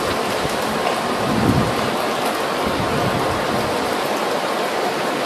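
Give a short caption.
Falling snow pattering on the snow-covered deck and trees.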